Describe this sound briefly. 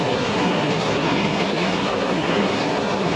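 Heavy diesel machinery at work in a maize harvest, with a steady engine drone throughout. First a big silage truck drives close by, its engine note holding steady and bending slightly in pitch.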